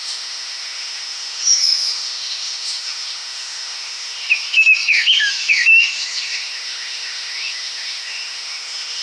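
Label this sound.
songbird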